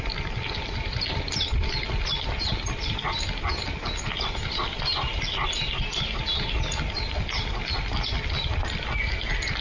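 A dog on the move along a forest trail, heard close from a camera on its body: a low rumble of body movement and footfalls, with frequent short, high ticks.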